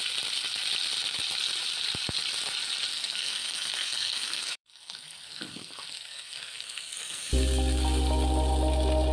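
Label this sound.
frying fish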